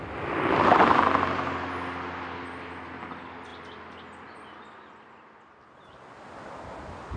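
A motor vehicle driving past on a road, its tyre and engine noise swelling to a peak about half a second in and fading away over the next few seconds. Wind buffets the microphone near the end.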